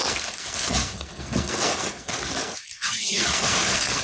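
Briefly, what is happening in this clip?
Plastic mailer bag and the plastic-wrapped jersey inside it rustling and crinkling as they are pulled open and handled, with irregular crackles.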